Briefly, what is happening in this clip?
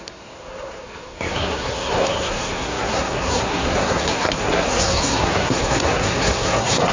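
A few small birds chirping in quiet countryside.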